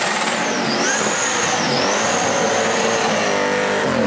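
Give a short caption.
Holden VC Commodore doing a burnout: its engine is held at high revs, rising and falling in pitch as the throttle is worked, with a steady high-pitched tyre squeal over it.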